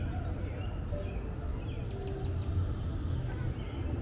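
Rainbow lorikeets chattering: scattered short chirps and squeaks over a steady low rumble.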